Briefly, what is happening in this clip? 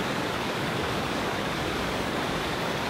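Whitewater river rapids rushing steadily over rocks: an even, unbroken water noise that does not change.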